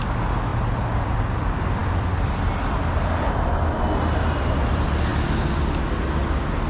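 Rush-hour traffic on a busy multi-lane road: a steady rumble of passing cars, with a bus going by close about three and a half seconds in.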